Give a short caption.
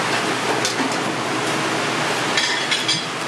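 Steady kitchen background noise, like a running exhaust fan.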